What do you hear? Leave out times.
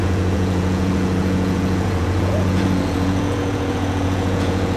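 A crane's diesel engine running with a steady low drone while it holds a lattice mast section on the hook.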